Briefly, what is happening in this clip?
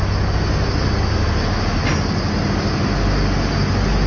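A tractor-driven straw blower runs steadily, shredding a straw bale and blowing the straw out as bedding: a constant low engine drone under an even hiss of blown straw.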